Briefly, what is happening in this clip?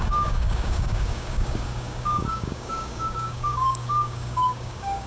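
A simple tune of short, pure beep-like notes stepping up and down in pitch, over a steady low hum.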